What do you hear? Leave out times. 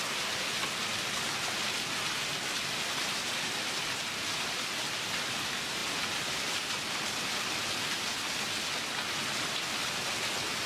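Heavy downpour of rain mixed with hail, with water streaming off a tile roof edge: a loud, steady hiss that holds even throughout.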